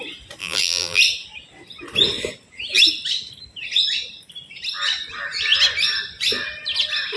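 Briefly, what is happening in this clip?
Flock of plum-headed parakeets chirping and squawking as they squabble over food, in dense bursts with short lulls between. A few low, repeated notes come in now and then.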